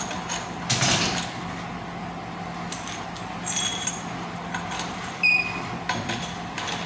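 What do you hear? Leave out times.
Steel parts of an opened differential clinking and tapping as they are handled: the ring gear and carrier knocked against the housing.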